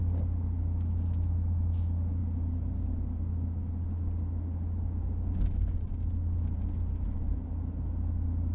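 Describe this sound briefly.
Ford F-150 pickup's engine and exhaust drone heard from inside the cab while cruising, a steady low hum.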